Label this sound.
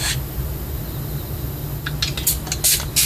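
table wiping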